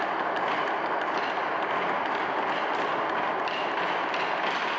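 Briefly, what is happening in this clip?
Large Chinese barrel drums beaten with wooden sticks by several drummers in a fast, continuous rolling rhythm.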